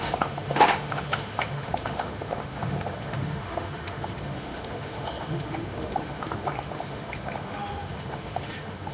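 Rohu fish curry simmering in a stainless steel pot: a steady run of small bubbling pops over a faint low hum, with one louder pop about half a second in.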